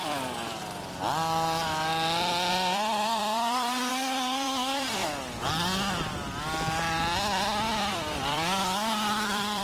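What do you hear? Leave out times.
HPI Baja 5B SS's small two-stroke petrol engine running under hard throttle, its pitch repeatedly rising and falling as it revs up and backs off.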